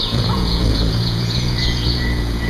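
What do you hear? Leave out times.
Hummingbirds' wings humming as they hover at a feeder.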